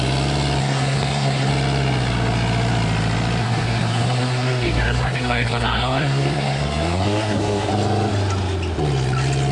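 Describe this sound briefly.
Sonalika DI-750 III tractor's diesel engine working under load as it pulls a disc harrow through soil.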